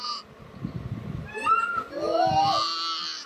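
A boy making silly high-pitched, bleating vocal noises in two drawn-out bursts, the second one longer.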